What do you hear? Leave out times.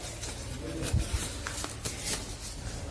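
A sheet of paper being folded and creased by hand on a wooden tabletop: faint rustling and crinkling.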